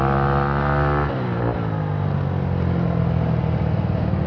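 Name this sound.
scooter engine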